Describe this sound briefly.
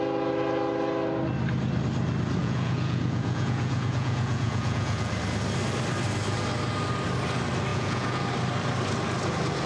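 BNSF GE diesel freight locomotives sound a multi-note horn chord over their engine drone.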